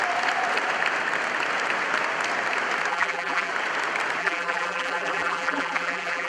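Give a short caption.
Audience applauding.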